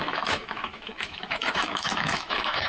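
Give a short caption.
Cardboard and plastic toy packaging being handled and pulled apart.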